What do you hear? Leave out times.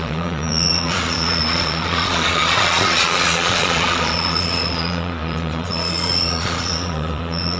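Freight train wagons rolling past with a steady low rumble of wheels on rail.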